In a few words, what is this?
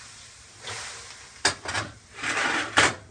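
oven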